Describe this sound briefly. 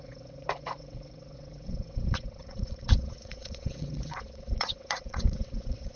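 Metal spatula stirring shallots and dried red chillies in an iron kadai of hot oil.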